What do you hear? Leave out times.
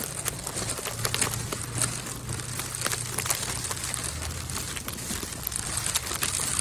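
Footsteps crunching in snow: a steady run of irregular crunches and crackles over a constant hiss.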